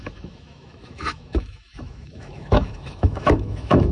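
Plastic air filter housing lid and paper filter of a Ford Focus 1.0 EcoBoost being handled and pushed into place: scattered rubbing and clicks, with a few sharp plastic knocks in the second half.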